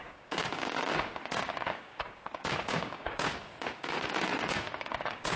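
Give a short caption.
Fireworks display.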